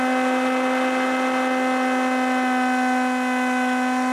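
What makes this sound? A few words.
RC plane motor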